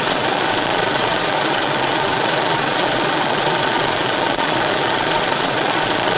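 A machine running steadily, with an even, unchanging mechanical rattle and hum.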